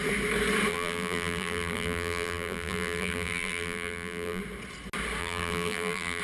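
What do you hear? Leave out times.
Ice hockey rink ambience close to the net: skate blades scraping and carving on the ice, with scattered sharp clicks and knocks of sticks and puck, and faint shouts from players.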